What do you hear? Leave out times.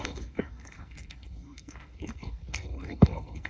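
A cat chewing and biting bread close to the microphone: faint, irregular small clicks and crunches.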